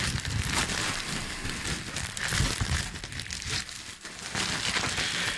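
A grey plastic mail sack being handled and unfolded, a steady run of crinkling and rustling with two sharper crackles near the middle.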